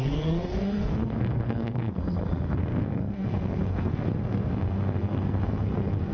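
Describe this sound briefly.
DJI Phantom 2 quadcopter's electric motors and propellers spinning up for takeoff.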